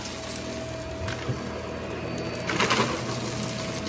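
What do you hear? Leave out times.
Upright vacuum cleaner running steadily on carpet, with crackles and rattles as it sucks up scattered debris.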